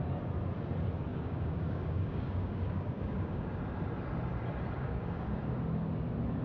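Steady low rumble of a busy exhibition hall: crowd hubbub and hall noise blended into one continuous din, with no single voice standing out.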